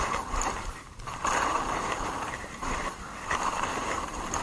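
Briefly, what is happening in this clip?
Haibike SDURO electric mountain bike rolling fast downhill over a dirt and gravel trail: steady tyre noise and rattle.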